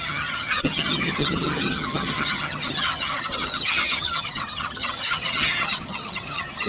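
A crowd of birds calling over one another in many short, overlapping calls, with a sharp knock about half a second in.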